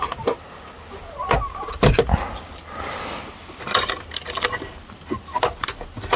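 Scattered sharp clicks and light metallic clinks, the loudest a couple of knocks about one and a half seconds in, with a few more clicks in the second half.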